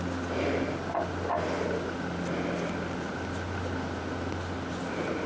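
Paintbrush faintly brushing a coat of matte decoupage glue over paper on a wooden clothespin, with two short sharp clicks a little over half a second in.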